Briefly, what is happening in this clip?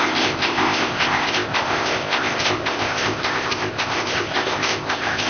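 Power looms weaving prayer mats, running with a loud, steady, fast mechanical clatter.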